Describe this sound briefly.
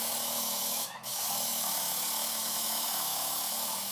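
Homemade disc sander driven by an old electric fan motor, its abrasive disc grinding the edge of a plywood piece held against it: a steady rasping hiss over a low motor hum.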